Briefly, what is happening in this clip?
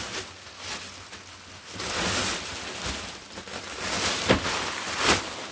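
Rustling and scuffing as a foam mattress and its loose plastic wrapping are handled and pulled into place on a bed frame, coming in uneven surges, with a few sharp knocks.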